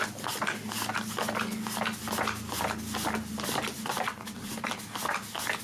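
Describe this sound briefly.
Paper stickers being counted one by one and laid onto a pile on a wooden table.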